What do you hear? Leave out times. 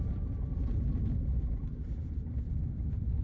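Steady low rumble of tyre and wind noise inside a moving Tesla Cybertruck, an electric truck with no engine note, travelling a rough dirt road.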